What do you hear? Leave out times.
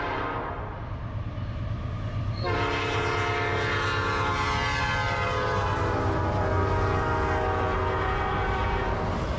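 Horn of a Norfolk Southern freight train's GE Dash 9-44CW lead locomotive: a short blast.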